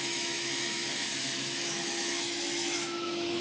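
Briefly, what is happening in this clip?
Sliding table panel saw running, its circular blade cutting through melamine-faced chipboard. A steady whine sits under a hissing cutting noise that thins out and returns as the board feeds through.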